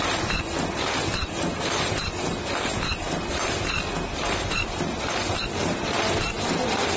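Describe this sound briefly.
Automatic disposable face-mask making machine running, its mechanism clattering with a dense, steady run of clicks and knocks. Voices can be heard faintly in the background.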